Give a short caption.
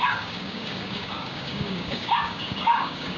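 Dog barking in short, high yaps.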